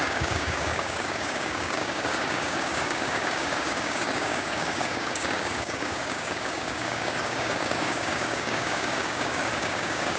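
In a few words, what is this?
rain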